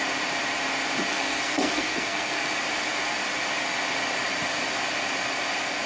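Multi-colour 3D printer running with a steady whir of fans and motors, with one sharp click about one and a half seconds in.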